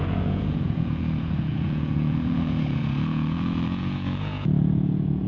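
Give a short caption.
Several dirt-bike engines revving one after another as the bikes ride through deep mud, the engine note rising and falling repeatedly with the throttle.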